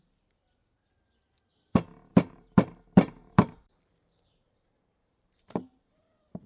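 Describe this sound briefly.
A cleaver chopping raw meat into mince on a thick wooden chopping block.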